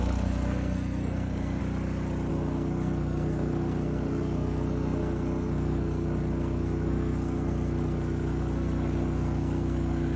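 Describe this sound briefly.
Small gasoline engine of a portable trash pump running steadily, pumping water out of a sunken boat.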